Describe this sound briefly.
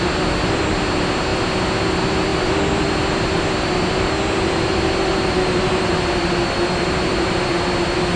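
Small toy quadcopter's motors and propellers whining steadily over a rushing hiss, heard from its own onboard camera, the pitch wavering slightly.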